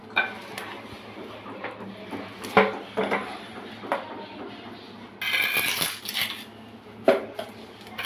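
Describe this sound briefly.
Trowel and metal bucket clinking, knocking and scraping while mortar is worked around the base of a toilet bowl; the bucket is moved and set down on the floor. Scattered sharp knocks.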